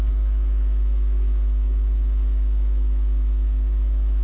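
Steady low electrical hum, with a few fainter steady tones above it, running unchanged: mains hum in the recording chain.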